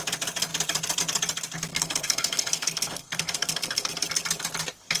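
Hand plane cutting shavings from the end of a wooden curtain pole in a fast, even run of strokes, with brief breaks about three seconds in and near the end.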